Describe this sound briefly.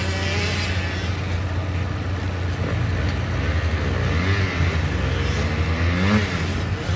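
Small four-stroke 110cc pit bike engines revving up and down as riders race around a dirt motocross track.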